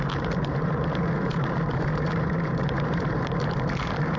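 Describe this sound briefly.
Wind and road noise on a camera mounted on a racing bicycle at speed: a steady, muffled rush with scattered light clicks and knocks.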